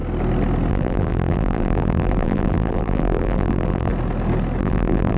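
The Kubota engine of a Bryce Suma HD180 tracked post driver, running steadily.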